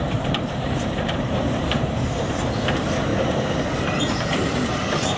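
Narrow-gauge steam locomotive rolling slowly past close by with its train: a steady rumble with scattered sharp clicks and knocks from the wheels and running gear on the rails.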